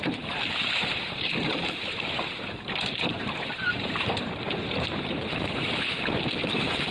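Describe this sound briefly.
Water rushing and splashing against the hulls of a Prindle 16 catamaran under sail, with many irregular slaps from the chop and wind buffeting the microphone.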